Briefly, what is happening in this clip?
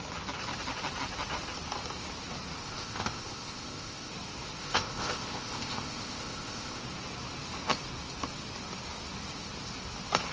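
A white Edding 750 paint marker scratching and tapping on latex balloons as the eyes are coloured in, mixed with rubbing of the balloon figure as it is handled.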